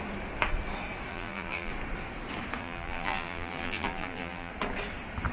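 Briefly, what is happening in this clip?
Scattered light clicks and taps at irregular intervals over a low background hum.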